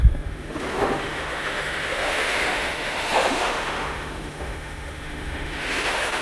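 Small sea waves washing onto a sand beach, a hushing noise that swells and fades every second or two. A brief low thump comes at the start.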